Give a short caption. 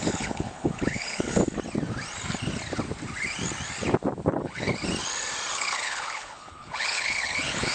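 Radio-controlled buggy driving around a concrete bowl.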